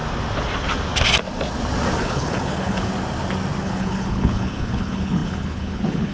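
A steady low engine hum, like a vehicle idling nearby, with a short noisy rustle about a second in and a few faint footfalls on asphalt.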